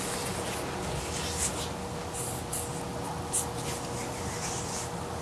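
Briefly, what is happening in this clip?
Hands massaging bare feet: irregular soft scratchy rubbing strokes on skin, over a faint steady hum.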